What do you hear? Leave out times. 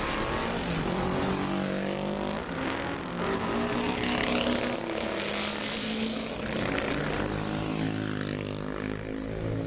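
Classic 500 cc racing motorcycles passing at speed under hard acceleration, one after another, their open exhausts loud. The engine note of each bike drops in pitch as it goes by.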